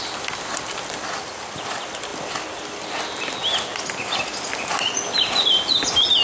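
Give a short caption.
Horse's hooves cantering on a sand arena, with a few sharp clicks.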